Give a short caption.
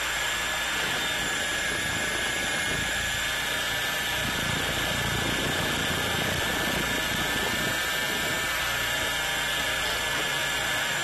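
Radio-controlled helicopter's motor and rotor, heard from the camera mounted on the helicopter in flight: a loud, steady high whine over a rougher low rumble that shifts as it flies.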